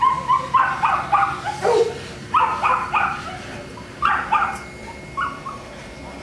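Boston Terrier yipping in quick runs of short, high barks, tailing off after about five seconds.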